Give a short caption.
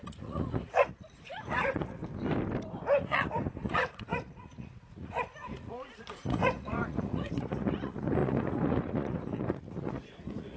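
Search-and-rescue dog barking repeatedly at a hidden person: the trained bark indication that tells the handler it has found the casualty.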